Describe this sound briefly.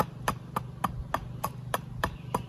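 Carving hatchet chopping into a wooden spoon blank.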